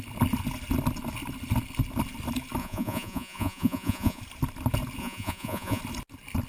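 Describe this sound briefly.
Lake water sloshing and splashing around a camera towed at the waterline behind a swimmer, in constant irregular choppy surges, with splashing from the swimmer and dogs paddling ahead.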